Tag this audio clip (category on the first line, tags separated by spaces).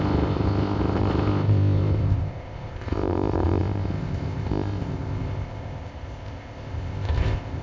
Sound effects > Vehicles
ambience atmosphere Batangas bump cars engine exhaust-pipe exhaust-system honking horn jeepney jolt lurch motorcycles noise Philippines travel trip trucks vehicle